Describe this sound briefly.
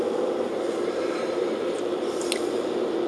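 Car-cabin driving noise picked up by a dashboard-mounted camcorder.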